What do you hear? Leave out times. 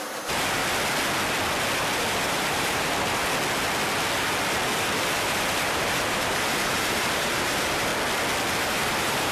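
Steady jet engine noise on a carrier flight deck.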